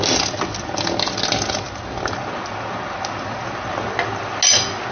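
Thick cornstarch-thickened pineapple syrup bubbling and popping in a stainless steel pot while a spoon is stirred through it. A short, louder noise comes near the end.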